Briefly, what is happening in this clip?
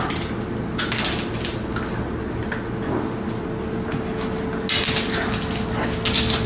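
An ice cube skidding and clattering across a ceramic tile floor as a Shiba Inu pushes it along with its nose and paws, with its claws clicking on the tile.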